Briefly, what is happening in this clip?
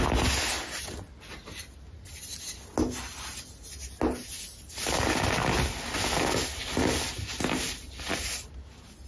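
Hands crushing and crumbling clumps of dyed baking soda.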